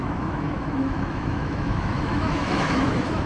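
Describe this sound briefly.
Hong Kong tram running along its street track: a steady low rumble with a faint steady hum.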